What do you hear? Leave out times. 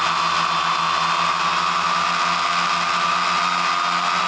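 Quadcopter's electric motors and propellers running close up: a loud, steady whine whose pitch wavers and dips several times as the throttle changes.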